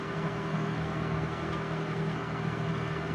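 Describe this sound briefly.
Steady motor hum and whirr of a running film projector, with a constant whine held throughout.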